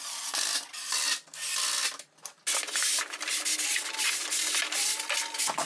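Cordless driver running screws into plywood in a series of short bursts with brief gaps between them, a steady motor whine under the longest run in the second half.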